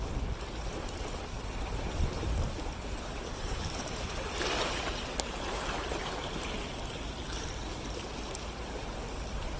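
Water rushing and splashing along an inflatable dinghy driven at full throttle by a Torqeedo Travel 1103 electric outboard, the motor itself giving no distinct sound over the water, with a low rumble throughout. A louder rush of splashing comes about five seconds in.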